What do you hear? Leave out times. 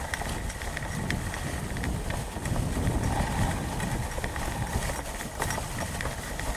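Fat-tyre mountain bike rolling along a trail covered in dry leaves, its knobby tyres crunching through the leaves over a low rumble, with scattered sharp clicks and rattles.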